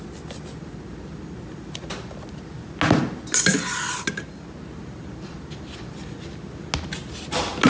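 Kitchen handling sounds: a sharp knock and a short scrape about two and a half seconds in as the stainless steel mixer bowl and plastic dough container are moved on the stone counter, then a few knocks near the end as the plastic lid is fitted onto the container.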